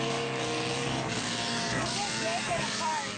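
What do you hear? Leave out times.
Racing go-karts' small engines running around a dirt oval. Their engine notes rise and fall in pitch as they accelerate out of the turns and pass by.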